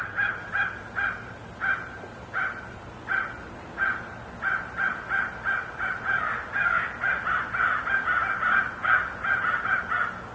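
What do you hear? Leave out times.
Crows cawing over and over in a busy chorus, harassing something in the trees.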